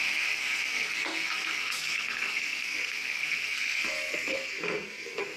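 Sliced water chestnuts sizzling in a little oil in a steel kadhai, stirred with a metal spoon that scrapes and clinks against the pan. Near the end a steel lid goes onto the pan with a ringing clink, and the sizzle gets a little quieter.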